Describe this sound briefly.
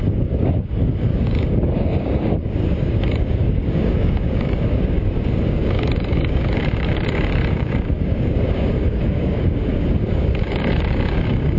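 Wind buffeting the microphone of a GoPro action camera on a road bike moving fast on a road, a steady low rumble.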